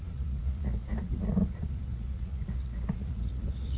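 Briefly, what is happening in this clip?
Wind rumbling steadily on a GoPro's microphone.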